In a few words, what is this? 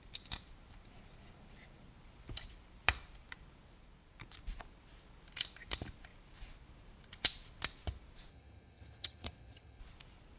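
plastic bag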